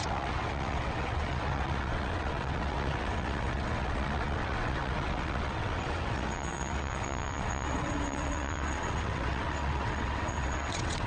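Fire ladder truck's engine running steadily as the truck creeps slowly through a tight turn. A quick run of sharp clicks comes about ten and a half seconds in.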